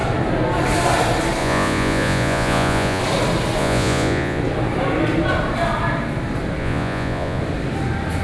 schönfeldsraße 19 rgb., 慕尼黑德國 - soundwalk
Walking in and outside the gallery space, Birdsong, Traffic Sound